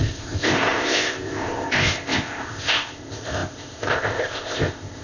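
Rummaging for a tool: scattered knocks and clatters of things being moved about and handled, the loudest about one and a half seconds in.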